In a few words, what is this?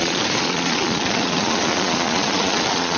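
kart engines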